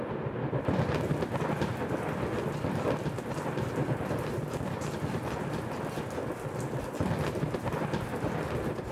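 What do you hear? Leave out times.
Heavy rain pouring steadily, with rolls of thunder swelling up now and then.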